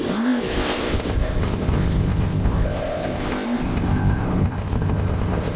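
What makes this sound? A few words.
RC boat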